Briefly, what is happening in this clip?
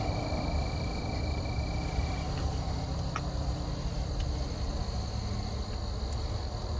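Insects trilling steadily in a constant high-pitched chorus over a low rumble.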